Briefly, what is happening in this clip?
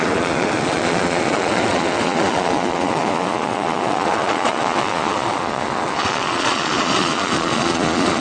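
Ocean surf breaking and washing up a sandy beach.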